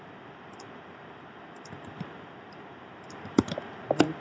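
Light clicks of a computer keyboard and mouse, with two sharper clicks a little over half a second apart near the end.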